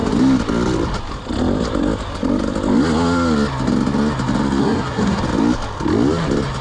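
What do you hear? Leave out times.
KTM 250 EXC two-stroke enduro motorcycle engine, ridden hard over rough dirt.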